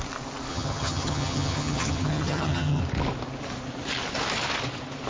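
A swarm of honeybees buzzing in a steady low hum around their disturbed nest. About two and a half seconds in comes a short wordless vocal sound from a man, and a brief rush of noise follows around four seconds in.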